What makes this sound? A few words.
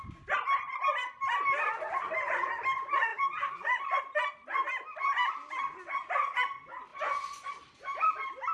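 dog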